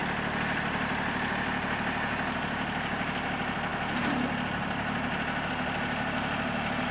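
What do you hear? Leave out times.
Mahindra eMax 25L compact tractor's three-cylinder diesel engine running steadily while the tractor drives and works its front loader.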